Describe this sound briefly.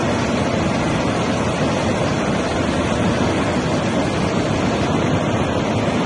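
Steady rush of a waterfall and river in heavy flood, water pouring over the falls and surging across a submerged walkway in an even, unbroken noise.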